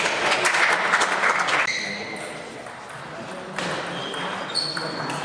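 Voices in a sports hall over the first two seconds, then from about four seconds a table tennis rally: the ball clicking off bats and table, with short high squeaks of shoes on the hall floor.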